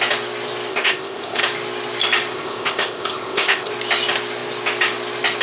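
Mechanical clock ticking faintly, about two ticks a second, over a steady low hum.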